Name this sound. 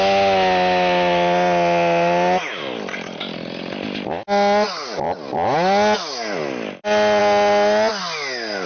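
chainsaw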